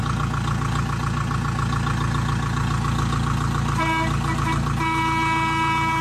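Tractor's diesel engine running steadily while driving, with a horn tooted in a few short blasts about four seconds in, then held for about a second and a half near the end.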